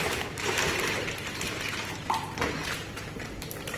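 Thin plastic fish bag crinkling and rustling as it is untied and lifted out of a plastic basin, a dense crackle that is loudest at the start.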